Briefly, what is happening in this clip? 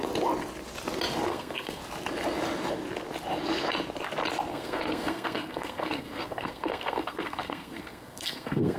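Close-miked eating of a club gyro sandwich and fries: bites and steady chewing, with many small wet mouth clicks.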